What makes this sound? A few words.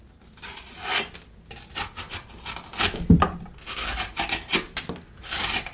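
knife cutting cardboard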